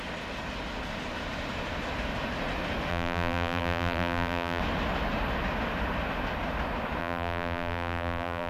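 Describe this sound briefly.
Freight train cars, tall autorack cars among them, rolling past at close range: a steady rumble with rapid wheel clatter over the rail joints.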